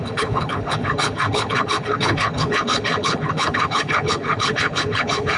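Scratch-off lottery ticket being scraped off with a fingertip: rapid, even scraping strokes, about six a second.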